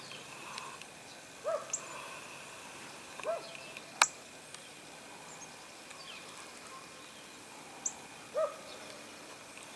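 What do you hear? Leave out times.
Outdoor ambience of several birds calling.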